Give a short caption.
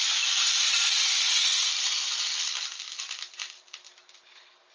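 Mushrooms dropped into hot oil in a frying pan, sizzling at once. After a short drop to near quiet, pork slices fry in a stainless steel frying pan with a steady sizzle and a few light clicks.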